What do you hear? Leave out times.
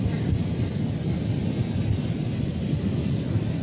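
Steady low rumble and hiss of an old recording's background noise.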